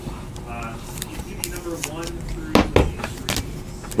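Trading cards being handled and sorted by hand: a few sharp clicks of card stock, the two loudest close together about three seconds in.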